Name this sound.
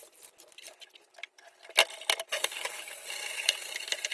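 running water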